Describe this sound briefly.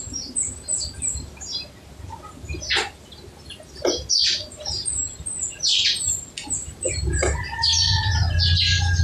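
Small birds chirping and twittering in short high notes, with a few sharp clicks and taps from wires and small electrical parts being handled.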